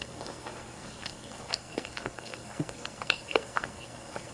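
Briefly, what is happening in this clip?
Close-up chewing of tough skirt steak in a burrito: soft, irregular wet mouth clicks and smacks, faint against the room.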